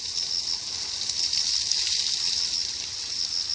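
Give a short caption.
Hose water spraying and hissing as it showers an elephant, over a steady high, pulsing trill.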